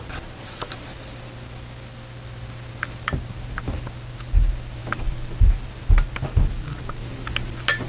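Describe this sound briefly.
Handling noise from a handheld camcorder being moved.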